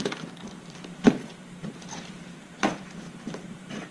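A small blade cutting through packing tape on a cardboard box, with three sharp knocks and taps on the cardboard about a second and a half apart.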